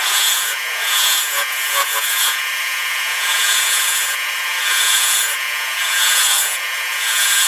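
Lathe tool cutting into spinning Fijian mahogany: a continuous scraping hiss that swells and eases about every second as the edge is pushed into the wood. This is the mortise being cut in the base of a large bowl to take the scroll chuck's jaws.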